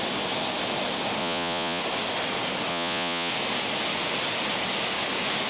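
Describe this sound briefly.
A steady, even rushing hiss that holds at one level and does not change.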